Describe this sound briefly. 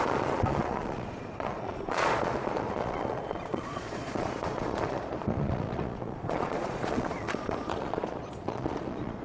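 Fireworks and firecrackers going off: scattered single bangs.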